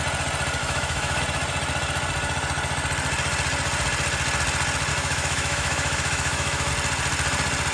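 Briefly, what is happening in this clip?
Small engine driving a water pump, running steadily at an even speed as it drains a pond.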